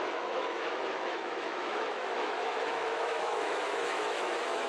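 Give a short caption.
Dirt late model race cars lapping a clay oval at speed. Several V8 engines blend into one loud, steady drone whose pitch wavers as the cars go through the turns and down the straights.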